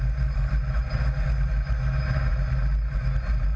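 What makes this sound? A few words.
dune buggy engine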